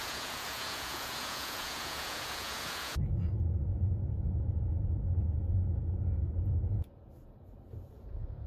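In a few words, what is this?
stream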